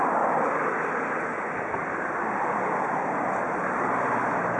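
Steam hissing from the DR Class 18 201 steam locomotive, a steady rushing hiss that swells at the start and again about four seconds in.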